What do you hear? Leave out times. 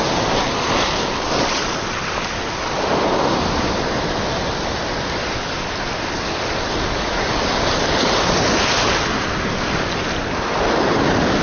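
Ocean waves surging and washing over a rock ledge.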